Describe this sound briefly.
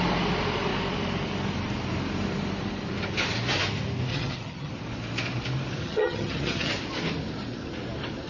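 Vehicles passing close by on a wet road, one after another.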